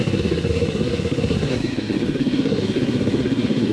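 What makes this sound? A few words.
motorcycle engine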